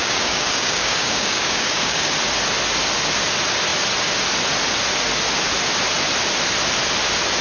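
Steady hiss of static on an old videotape recording, the sound track lost to noise.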